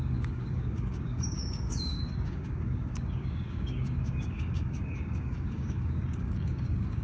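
Birds chirping over a steady low outdoor hum, with a short high twittering call about two seconds in. Faint crisp clicks run throughout as a cottontail rabbit nibbles carrot greens.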